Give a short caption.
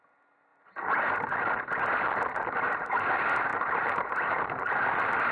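Onboard sound of a radio-controlled off-road buggy driving across loose dirt and mulch.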